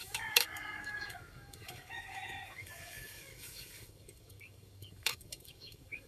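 A rooster crowing for about two seconds, starting about half a second in, among a few sharp clicks of a metal ladle knocking against an aluminium pot as it skims.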